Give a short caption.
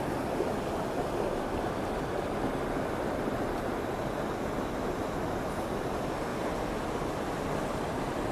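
Water of a shallow, rocky stream rushing over stones and a small cascade.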